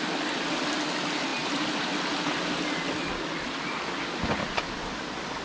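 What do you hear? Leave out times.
A small mountain stream running over rocks and a little cascade.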